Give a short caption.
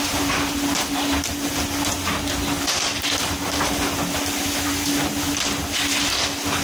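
Steady hiss of water spray along the hull of a pole-and-line tuna boat over a steady engine hum, with sharp slaps and knocks at irregular intervals as tuna are swung aboard and hit the deck, most of them in the first two-thirds.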